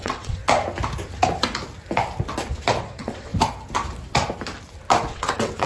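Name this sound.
horse hooves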